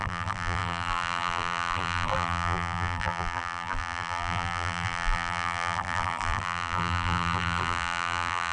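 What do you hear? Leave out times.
Motorcycle riding through a flooded road in the rain: a steady rush of water washing around the tyres over the low run of the engine, with sharp ticks of raindrops hitting the camera scattered throughout.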